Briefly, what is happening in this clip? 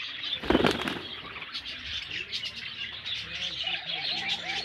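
Many small birds chirping steadily throughout.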